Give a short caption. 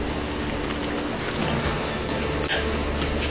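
A man chewing big mouthfuls of a soft-roll chicken bacon ranch sub.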